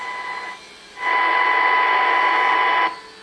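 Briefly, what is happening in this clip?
Euro CB Phoenix CB radio's loudspeaker giving a steady high whistle over hiss.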